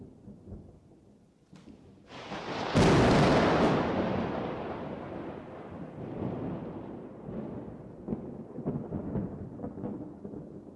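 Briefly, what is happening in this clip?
Violent thunder.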